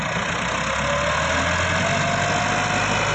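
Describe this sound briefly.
Massey Ferguson 385 tractor's four-cylinder diesel engine working under load, hauling a sand-loaded trolley through loose sand.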